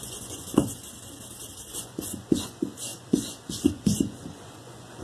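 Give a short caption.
A pink rubber eraser scrubs Bar Keepers Friend paste back and forth across a Spyderco ceramic bench stone, making a steady gritty rubbing. A few light knocks follow.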